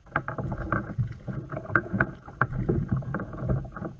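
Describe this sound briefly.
Repeated knocks and thumps on a plastic Hobie Outback kayak hull with water sloshing around it, as a gaffed kingfish is handled alongside and brought aboard.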